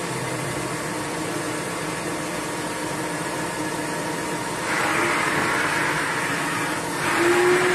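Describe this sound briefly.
Samsung MCV-50 vertical machining center running a program: a steady machine hum with several tones.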